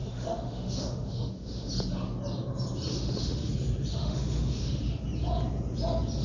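Birds chirping, many short high calls overlapping, with a lower call repeated about twice a second near the end.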